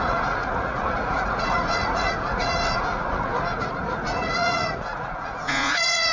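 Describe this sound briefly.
A large flock of geese honking, many calls overlapping in a constant din.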